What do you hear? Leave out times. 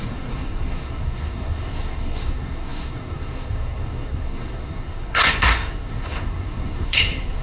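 Hands rubbing and squeezing crumbly donut dough in a glass bowl, a soft scratchy rustle.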